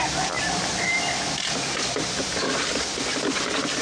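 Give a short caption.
SLR camera shutters firing in short bursts of two to four quick clicks.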